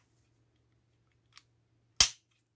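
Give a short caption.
Polymer80 PFC9 pistol's trigger and action being worked unloaded: a few faint ticks.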